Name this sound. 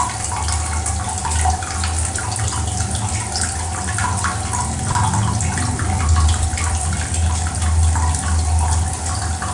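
aquarium water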